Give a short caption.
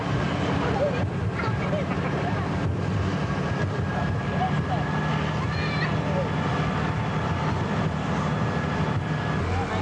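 A vehicle engine running with a steady low drone, heard from the passenger trailer riding close behind it, with wind on the microphone. Faint voices come and go among the passengers.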